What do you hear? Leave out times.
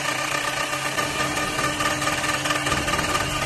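CNC wood lathe running steadily while turning wooden cue sticks: an even machine hum with several steady tones over a hiss.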